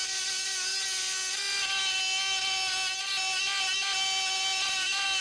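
Sears Craftsman scroll saw running steadily, its blade cutting a notch in an oak leg piece: a constant high-pitched motor whine over the hiss of the cut.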